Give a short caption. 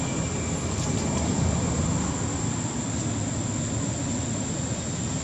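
A motor vehicle passing.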